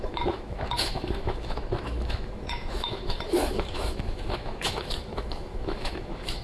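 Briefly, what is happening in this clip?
Wooden chopsticks clicking and scraping against a ceramic rice bowl as rice is scooped into the mouth, many sharp clicks with an occasional short ringing clink.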